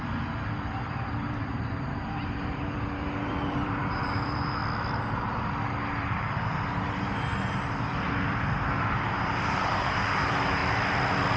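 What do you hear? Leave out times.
A car passing on a road.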